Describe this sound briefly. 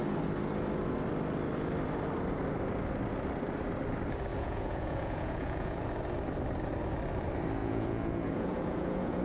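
A Lambretta scooter's two-stroke single-cylinder engine running under way, heard from on board with wind rushing over the microphone. Its pitch rises and falls with the throttle and gear changes, and the sound changes abruptly several times.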